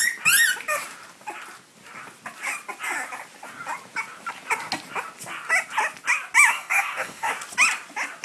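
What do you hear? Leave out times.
A litter of Cavalier King Charles Spaniel puppies crying and yipping, with many short calls overlapping.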